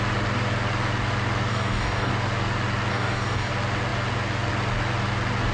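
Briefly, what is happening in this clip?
Electric table fan running with a steady whir and motor hum.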